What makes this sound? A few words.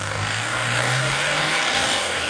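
tracked vehicle engine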